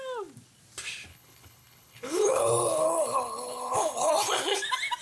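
A person's voice wailing and laughing without words: a held note that falls away, then after a short pause a longer wavering wail broken by laughter.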